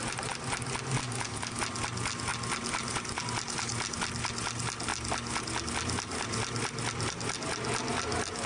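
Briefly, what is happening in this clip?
Homemade soda-can Stirling engine with a rubber diaphragm, running steadily on a small hot plate.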